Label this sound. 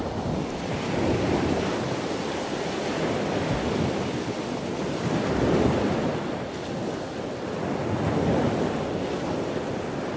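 wind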